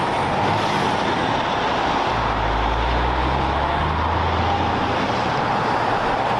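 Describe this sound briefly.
Heavy trucks passing close by.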